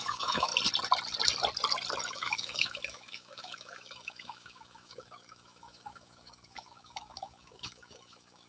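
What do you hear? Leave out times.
Shallow stream trickling and gurgling over rocks and stones.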